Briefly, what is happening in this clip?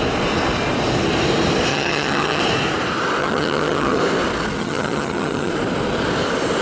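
Steady, loud jet airliner engine noise.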